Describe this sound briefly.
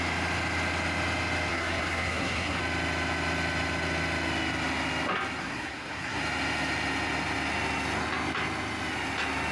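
International DT466 inline-six turbo diesel running steadily to drive the Altec digger derrick's hydraulics, with whining tones that shift in pitch as the boom and auger controls are worked.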